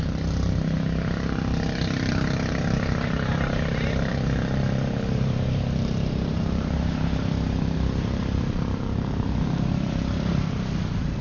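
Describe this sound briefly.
An engine running steadily, a low drone that holds the same pitch throughout.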